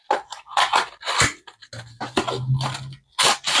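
A small card box being opened by hand: a sharp click early on, then scraping and rustling as a kraft paper bag of dried herbs is slid out, with two louder crinkles of the paper near the end.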